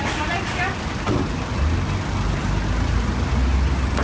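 Street noise with a low, steady engine rumble from a road vehicle that sets in about two seconds in. A single sharp knock comes a little after a second, and a few voices are heard at the start.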